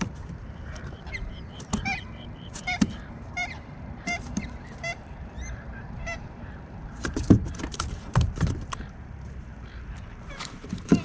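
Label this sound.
waterfowl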